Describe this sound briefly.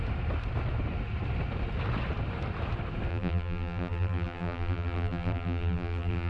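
Steady wind rumble buffeting the microphone during a ride: a loud low roar with no clear engine note or tune.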